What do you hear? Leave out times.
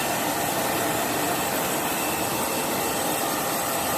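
John Deere CS690 cotton picker running in the field.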